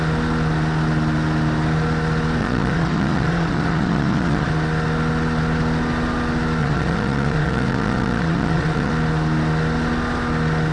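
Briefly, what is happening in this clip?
Rotax 503 two-cylinder two-stroke engine of an ultralight airplane idling steadily with its propeller turning. The idle is set too low, low enough that the engine could die.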